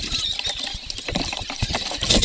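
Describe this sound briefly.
Wooden paddle strokes and water splashing and slapping against a small paddled boat, heard close up at water level, with many sharp knocks and taps.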